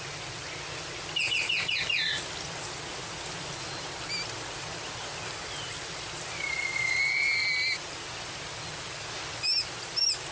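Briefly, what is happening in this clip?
Coturnix quail chick peeping faintly and high-pitched: a quick run of about five falling peeps.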